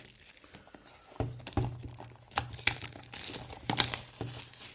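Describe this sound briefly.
Clear plastic wrap around a smartphone box crinkling as hands work at it to get the box open, with a few sharp knocks.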